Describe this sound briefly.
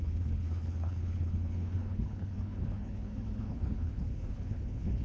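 Off-road motorcycle engine running under way, its note stepping up and down with throttle and gear changes.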